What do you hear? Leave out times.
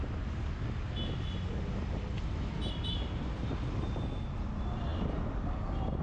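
Road traffic heard from a moving vehicle: a steady low rumble of engine and road noise.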